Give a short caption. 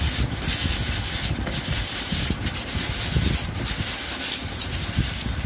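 A thin knife blade sawing and rubbing its way through a thick sheet of thermocol (expanded polystyrene) in many short strokes.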